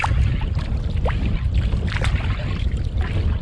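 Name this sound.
kayak paddle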